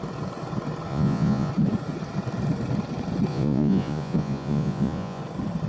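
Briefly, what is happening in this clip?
Airbus A320 jet engines running at low taxi power as the airliner rolls past, a steady rumble that swells and fades irregularly.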